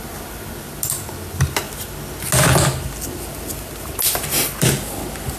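A hand handling a printed sheet of paper on a desk mat: scattered light taps and clicks, with a louder brushing sound about two and a half seconds in.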